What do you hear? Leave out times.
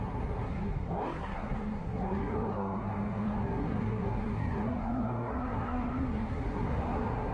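Sportbike engine running under way.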